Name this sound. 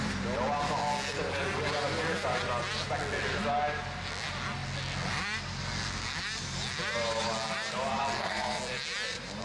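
dirt bike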